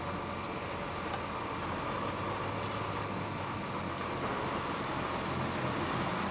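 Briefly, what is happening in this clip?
John Deere 7310R tractor's six-cylinder diesel engine running steadily as it pulls a seven-furrow reversible plough through wheat stubble.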